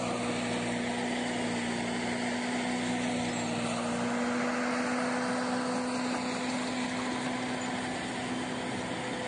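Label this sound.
engine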